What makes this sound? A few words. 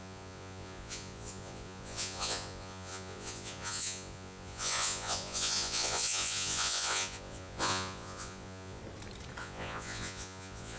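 wrapper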